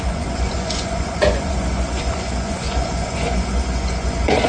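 Pot of chicken soup at a rolling boil: steady bubbling with scattered small pops, and one sharp click near the end.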